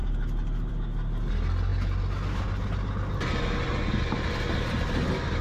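A fishing trawler's diesel engine running with a steady low hum. A louder hiss joins about halfway through.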